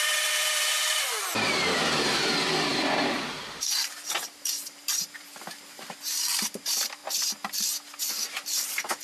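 Random orbital sander running on wet concrete; about one and a half seconds in it gets louder and then winds down with a falling whine as it is switched off. Then a hand trowel scrapes over the wet concrete surface in short, irregular strokes.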